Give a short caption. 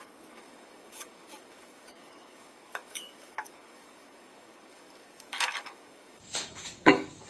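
Intermittent small metallic clinks and knocks of tools being handled and set down.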